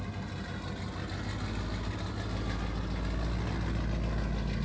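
The 1996 Ford F350's 460 (7.5 L) big-block V8 idling steadily, heard at the tailpipe, running on a newly replaced distributor that cured an intermittent shut-off from a failing profile ignition pickup (PIP).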